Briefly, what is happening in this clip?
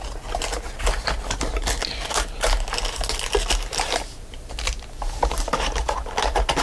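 Clear plastic bag crinkling and rustling as a Topps Finest football card box is worked out of it.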